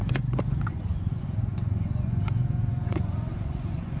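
Low, steady rumble of an engine running, with a few sharp clicks scattered through it.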